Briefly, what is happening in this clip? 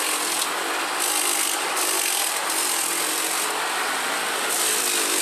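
Motor-driven cassava grater running steadily as peeled cassava roots are pressed against its grating wheel, a continuous grinding noise with a thin high whine over it.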